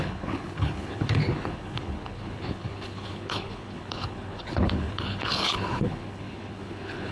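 Scattered light knocks and clicks with some rustling, the handling noise of a phone being moved about by hand.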